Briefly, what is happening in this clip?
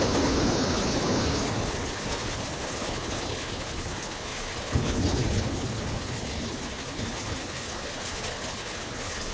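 Thunderstorm.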